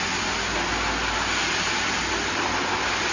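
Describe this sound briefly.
Single-disc rotary scrubbing machine running steadily, its motor humming and its brush swishing through soapy foam on a wet rug.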